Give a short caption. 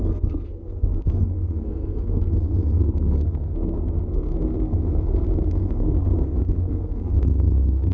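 Wind buffeting the microphone of a camera on a road bike ridden at racing speed: a steady low rumble together with the hum of tyres on the pavement, broken by many short clicks and rattles from the bike.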